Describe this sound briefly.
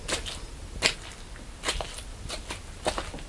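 A hanging raw pig carcass being struck by hand.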